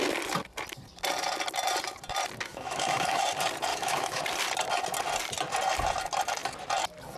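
Wood pellets pouring out of the hopper clean-out chute of a Traeger pellet grill into a plastic bucket: a dense, steady rattle that starts about a second in, after a short clatter, and stops abruptly near the end. The hopper is being emptied.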